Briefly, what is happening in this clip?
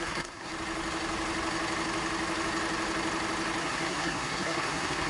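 Vehicle engines idling steadily, with a constant droning tone underneath.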